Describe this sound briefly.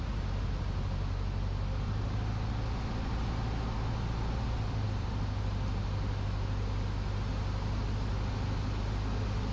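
Piston engine and propeller of a single-engine light aircraft droning steadily in flight, heard inside the cockpit.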